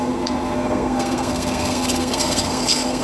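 Wood lathe running steadily with a hum while a hand-held turning chisel cuts into a spinning oak blank. A rasping cutting noise grows stronger about a second in.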